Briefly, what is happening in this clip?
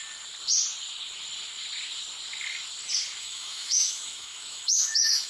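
Birds chirping in the background.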